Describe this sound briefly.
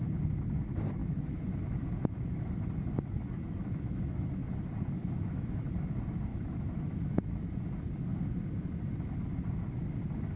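Steady low rumble of an airliner cabin during the descent to land: engine and airflow noise heard from a window seat.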